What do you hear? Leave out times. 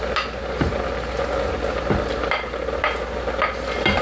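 A wooden spoon scraping and tapping against a ceramic plate as paneer cubes are pushed off it into a pan of thick masala sauce. About ten sharp clinks come at uneven intervals over a steady low hum.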